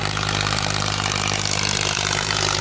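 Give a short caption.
Powertrac 445 tractor's 45 HP diesel engine running steadily under load, pulling an 18-disc harrow set fully into the soil.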